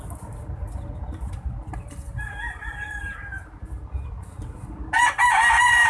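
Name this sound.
rooster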